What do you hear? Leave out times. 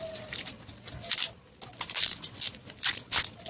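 Adhesive tape being pulled off its roll and wound around a small transformer's winding: a series of short, sharp rasps.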